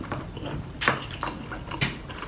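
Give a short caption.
A person chewing a mouthful of spicy instant noodles.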